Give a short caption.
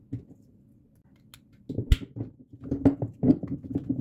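Hands working a plastic piece back into a folding steel bike lock.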